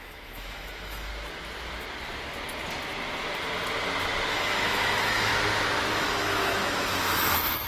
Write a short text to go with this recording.
“Walking in a rainy day at the time of covid19” Soundwalk, Chapter XXIV of Ascolto il tuo cuore, città. I listen to your heart, city. Friday March 27 2020. Walk to Porta Nuova railway station and back, San Salvario district, seventeen days after emergency disposition due to the epidemic of COVID19. Start at 11:25 a.m., end at h. 00:01 p.m. duration of recording 36’11”, The entire path is associated with a synchronized GPS track recorded in the (kml, gpx, kmz) files downloadable here: